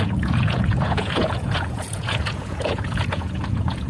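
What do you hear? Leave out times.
Water lapping and slapping against the hull of a small sailing dinghy under way, a constant patter of short splashes, with wind rumbling on the microphone.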